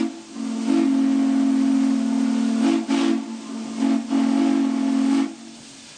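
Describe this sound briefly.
Steam locomotive (a 1916 Baldwin 2-8-0) venting steam.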